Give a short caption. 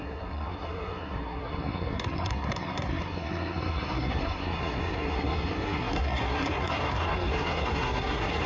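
A JR West 103 series electric train approaches and passes at speed without stopping.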